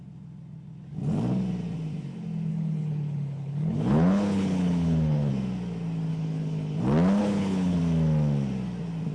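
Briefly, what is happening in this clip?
2007 Jeep Wrangler JK's 3.8-litre V6 running through an aFe 2.5-inch stainless steel Hi-Tuck cat-back exhaust.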